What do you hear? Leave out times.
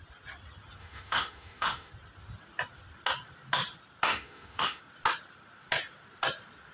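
Machete chopping into a wooden pole.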